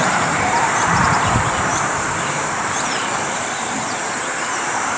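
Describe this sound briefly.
Rural outdoor background.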